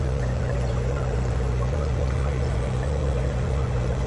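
Aquarium filtration and aeration running: a steady low hum with water bubbling and trickling. A short thump comes near the end.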